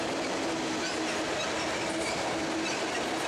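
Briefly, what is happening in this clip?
Enclosed autorack freight cars rolling steadily past.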